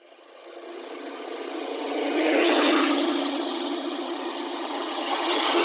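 A motorcycle engine approaching along the road, growing louder to its loudest about three seconds in and then running on steadily.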